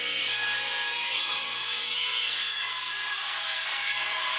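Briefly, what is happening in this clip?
Table saw coming up to speed and running with a steady whine.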